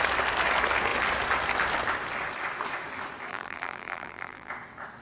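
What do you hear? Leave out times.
Audience applauding in a hall.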